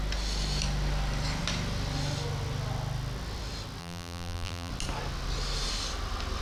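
Close-up eating sounds: chewing and mouth noises from spicy instant noodles, with a few sharp clicks of a metal fork against the plate about a second in, near two seconds and about five seconds in, over a low steady hum.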